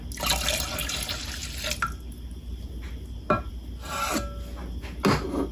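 Vinegar poured from a plastic measuring cup into a glass measuring jug of liquid soap mixture, a splashing stream lasting about a second and a half. Then a few drips and sharp taps on the glass jug, the loudest one near the end.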